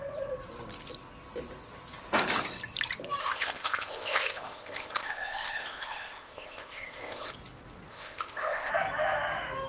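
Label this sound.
water splashing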